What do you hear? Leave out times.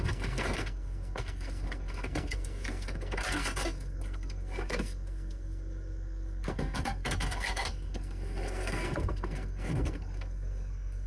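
Household handling sounds in a camper van's small kitchen: scattered clicks, knocks and clatter of objects being set down and moved about on a wooden counter, with a few sharper knocks, over a steady low hum.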